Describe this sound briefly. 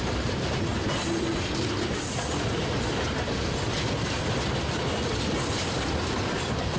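Freight train of tank cars, flatcars and boxcars rolling past close by: a steady, loud rolling noise of steel wheels on rail.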